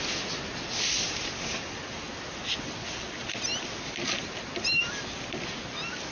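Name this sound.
cat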